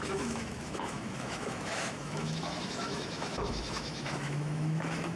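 A metal car radiator being handled and stood in place: a sharp knock about a second in, then a few softer knocks and a dull thump. Twice in between there is a faint, low, drawn-out tone.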